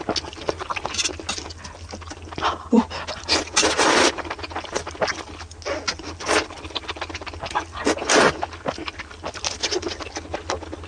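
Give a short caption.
Close-miked sped-up mukbang eating sounds: chewing and biting spicy fire noodles and kielbasa, with scattered clicks of a fork on a glass tray.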